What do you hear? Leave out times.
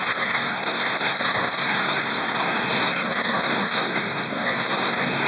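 Steady hissing background noise with no clear source.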